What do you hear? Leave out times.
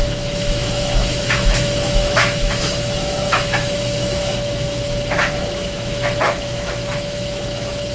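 Chopped bacon starting to sizzle as it fries in a nonstick pot.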